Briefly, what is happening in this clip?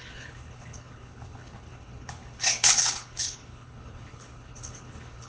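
Dry cat food rattling and spilling as a cat turns the plastic cylinders of a puzzle feeder.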